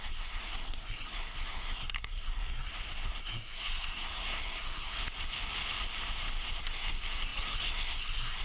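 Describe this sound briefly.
Steady rush of wind buffeting a bicycle-mounted camera's microphone, with tyre rumble on a dirt road.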